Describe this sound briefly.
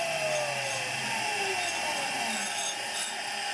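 CNC-converted Sieg X2 mini mill running with a steady motor whine.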